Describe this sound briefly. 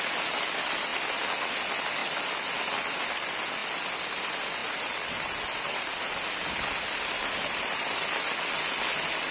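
Heavy rain pouring onto a flooded street: a steady, unbroken hiss of rain hitting standing water and pavement.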